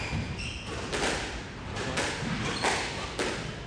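Squash rally: the ball is struck by rackets and smacks off the court walls and floor several times, each hit a sharp thwack that echoes in the enclosed court.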